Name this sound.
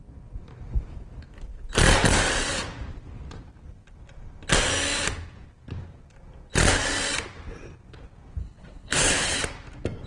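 cordless drill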